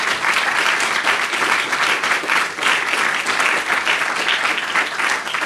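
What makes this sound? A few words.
applause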